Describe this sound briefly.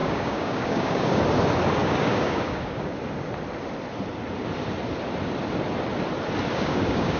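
Small surf breaking and washing up a sandy beach: a steady wash of water.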